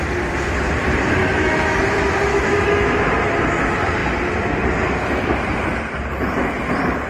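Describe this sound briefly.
Odakyu 30000 series EXE electric train pulling away from the platform: its traction motors whine, rising in pitch as it speeds up, over heavy wheel-on-rail noise.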